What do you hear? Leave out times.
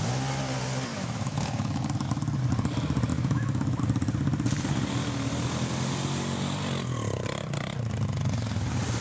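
ATV engine revving hard as the quad churns through a muddy water hole, its pitch rising and falling again and again.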